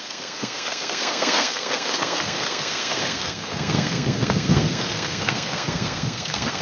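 Wind buffeting the microphone, with a low rumble that comes in about two seconds in and is strongest around the middle, over the rustle of plastic sheeting.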